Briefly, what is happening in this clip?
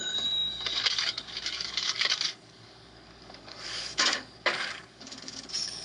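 Bursts of sharp clinks and scraping, some with a brief ringing tone.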